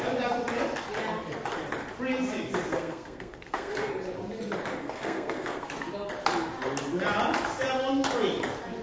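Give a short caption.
Table tennis balls being struck by paddles and bouncing on the tables: a steady, irregular run of short, sharp pocks from several rallies going on at once.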